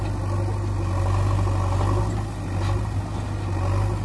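Heavy machine's engine idling with a steady low hum, which breaks off abruptly at the end.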